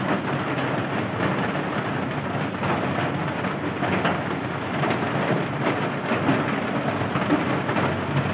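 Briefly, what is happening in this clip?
Birds calling over a steady, dense hiss.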